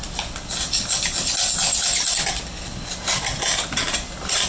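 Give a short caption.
Steak knife scraping and slicing along the inside of a gaper (horseneck) clam shell, a series of short scratchy strokes, cutting the meat and adductor muscle away from the shell.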